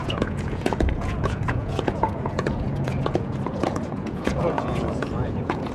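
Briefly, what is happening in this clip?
Pickleball paddles popping against the plastic ball through a doubles rally, sharp hits repeating with others from neighbouring courts, over background chatter of players.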